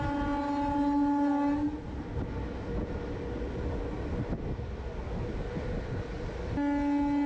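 Passenger train's horn sounding a long steady blast that cuts off about one and a half seconds in, then sounding again about six and a half seconds in and holding, over the steady rumble and rattle of the moving coach on the rails.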